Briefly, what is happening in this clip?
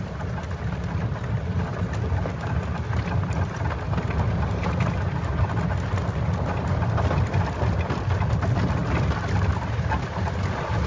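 Open golf cart driving along a dirt and gravel drive: a steady low rumble of rolling tyres and wind buffeting the microphone.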